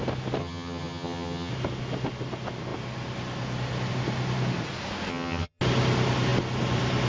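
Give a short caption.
Tow boat's engine running steadily under way, with wind buffeting the microphone and the rush of churned water from the wake. The sound is broken by two very short silences.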